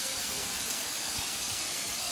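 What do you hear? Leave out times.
Steady, even rush of a tall waterfall pouring into a deep plunge pool.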